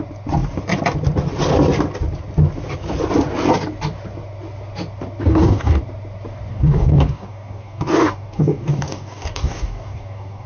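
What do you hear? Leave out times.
A sealed cardboard case of trading-card hobby boxes being cut and pulled open, with irregular scrapes, rustles and knocks as the flaps are torn back and the shrink-wrapped boxes are handled, over a steady low hum.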